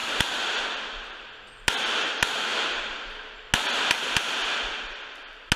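Semi-automatic pistol firing in quick strings of two or three shots, four strings about two seconds apart, about a dozen shots in all. Each string is followed by a long echo off the indoor range's walls.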